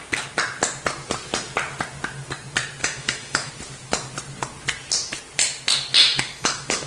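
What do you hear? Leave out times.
Indian head massage tapping on the scalp.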